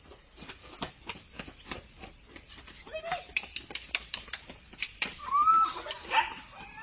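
A small dog whining and yelping a few times in the second half, the loudest cry about five and a half seconds in, after a run of quick sharp clicks.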